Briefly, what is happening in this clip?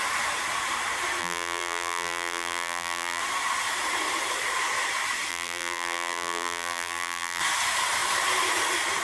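Airless paint sprayer in use: a steady high hiss of paint atomising at the spray tip, starting abruptly as the gun is triggered, with the sprayer's pump running underneath.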